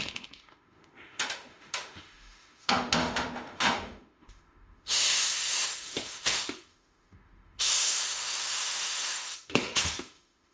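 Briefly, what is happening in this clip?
Compressed air hissing from a pneumatic tool on an air hose in two long bursts.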